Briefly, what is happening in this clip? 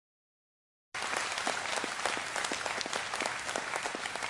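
Audience applauding, a dense patter of many hands clapping.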